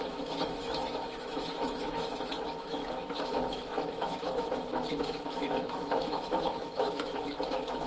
Mont-Saint-Guibert, Belgique - The gutter
It's raining since a long time. We are here at the town hall and the library. A gutter is making strange noises with the rain. This is recorded with two contact microphones sticked on each side of the gutter.
Mont-Saint-Guibert, Belgium